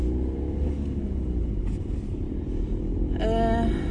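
Car engine and road noise heard from inside the cabin while driving: a steady low rumble.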